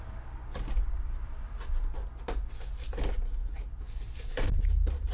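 A Pokémon TCG collection box is handled and opened close to the microphone: a string of knocks, clacks and scrapes, the heaviest a thump about four and a half seconds in, over a steady low hum.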